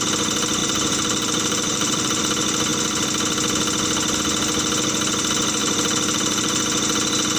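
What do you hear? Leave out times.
CRS708D common rail diesel test bench running a test: its drive motor turning the high-pressure fuel pump gives a steady mechanical drone with several steady tones.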